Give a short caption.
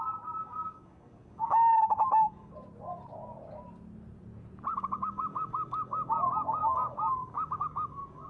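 Zebra dove (perkutut) cooing.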